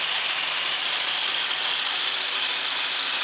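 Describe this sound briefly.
Motor-driven multi-cam rocker-arm machine running fast on its speed control, a steady whirring clatter of many cams and linkages turning at once.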